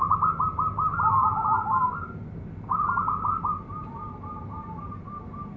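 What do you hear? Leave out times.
Zebra dove (perkutut) cooing.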